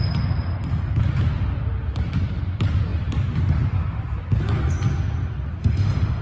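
Pickup basketball on a hardwood gym floor: a ball bouncing with sharp knocks, and a few short high sneaker squeaks, over a constant low rumble of play and players' voices.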